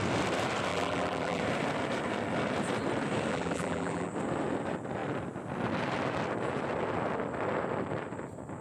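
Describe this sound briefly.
Loud, steady wind noise buffeting the phone's microphone while riding along a road on an open vehicle.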